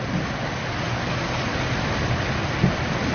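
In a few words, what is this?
floodwater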